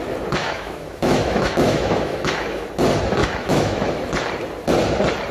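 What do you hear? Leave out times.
Cube Fireworks Haymaker, a 78-shot firework barrage cake, firing continuously: shot after shot of launches and aerial bursts, with dense sharp pops between them.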